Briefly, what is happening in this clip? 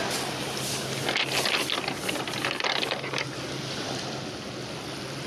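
Wind buffeting the microphone over lapping water at the shore, with a steady low hum underneath.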